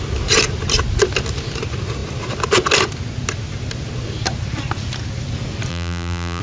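Plastic drink-bottle fish trap being handled: a string of sharp crackles and taps from the plastic, loudest about half a second in and again around three seconds in, then only a few faint ticks, over a steady low rumble.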